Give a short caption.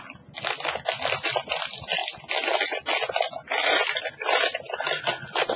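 Protein bar wrapper being torn open and crinkled by hand: irregular crackling throughout.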